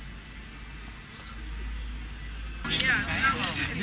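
Steady low outdoor rumble that grows louder about one and a half seconds in. Just before the end a man starts talking over it.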